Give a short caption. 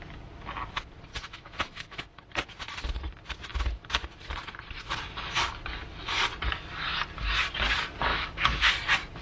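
Sheets of depron foam being handled and slid over a foam wing on a wooden table.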